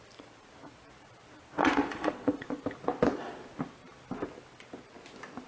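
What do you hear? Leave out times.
Knocks and clicks from fitting the hood back onto an Elco EP20 electric outboard motor and working its metal latch clip.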